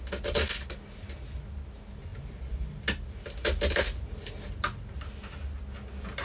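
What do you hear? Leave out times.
Kitchen knife tapping and clicking on a plastic chopping board as ginger is cut into matchsticks: irregular, scattered knocks, two of them much louder than the rest.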